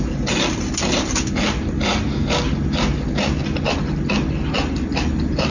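Crunchy chewing of an air-fried tater tot close to the microphone: a steady run of short, crisp crunches, about two or three a second.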